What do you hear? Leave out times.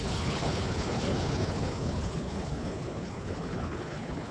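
Surf: a wave breaking on the beach.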